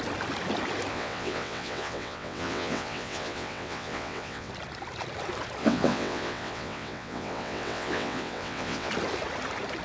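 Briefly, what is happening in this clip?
Small river waves lapping and splashing at the water's edge, an irregular watery wash with no letup.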